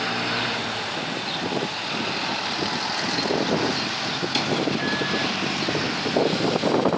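Diesel city bus engine running as the bus turns and passes close by, with road noise from its tyres. Gusts of wind buffet the microphone near the end.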